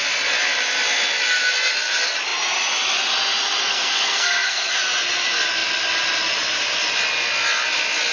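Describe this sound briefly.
Corded circular saw running and cutting into a 6x6 pressure-treated post, making repeated kerf cuts to notch it. The motor's pitch sags under load and recovers several times as each pass is made.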